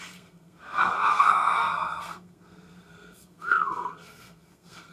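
A man blowing out two hard breaths through pursed lips, winded from push-ups. The first is long and comes about a second in; the second is shorter, with a faint whistle that falls in pitch. A steady low hum runs underneath.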